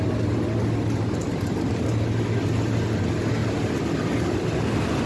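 Steady low rumble with a constant low hum underneath, like a running engine or machinery, with no clear speech.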